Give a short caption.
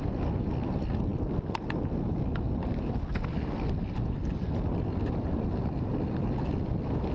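Wind buffeting an action camera's microphone over the rumble of mountain bike tyres rolling fast down a leaf-covered dirt trail.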